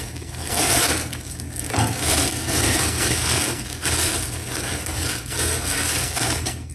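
Thin plastic bread bag crinkling and rustling as khubz flatbread is pulled out of it by hand, with one sharp tap about two seconds in.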